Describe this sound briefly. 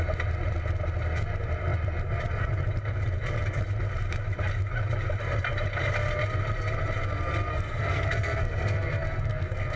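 Peugeot 207 rally car's engine heard from inside the cabin, its revs rising and falling as it is driven hard on a dirt road, over a steady low rumble, with a few light clicks.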